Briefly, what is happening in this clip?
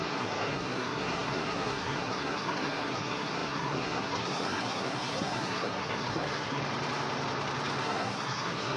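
A John Deere 730's two-cylinder gasoline engine running steadily while the tractor drives along, heard from the driver's seat.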